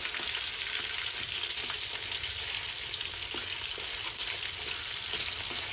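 Pieces of fatty pork with the skin on frying in hot oil in a metal wok: a steady sizzle with many small crackling pops, with chopsticks turning the meat near the end.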